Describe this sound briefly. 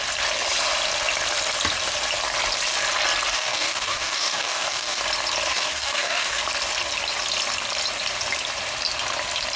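Jerk-seasoned blue jackfish steaks deep frying in hot oil in a pot.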